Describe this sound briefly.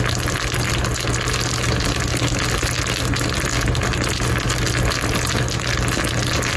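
Caramel syrup of sugar, butter and corn syrup bubbling in a saucepan on the stove: a faint, steady crackle of small popping bubbles as it boils up toward hard ball stage, at almost 225°F.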